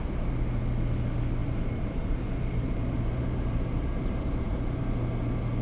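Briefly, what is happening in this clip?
Steady low hum and rumble inside an R179 New York City subway car, holding at an even level.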